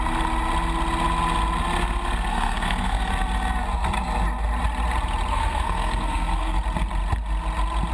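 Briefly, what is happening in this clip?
Chang Jiang 750 sidecar motorcycle's side-valve flat-twin engine running under way.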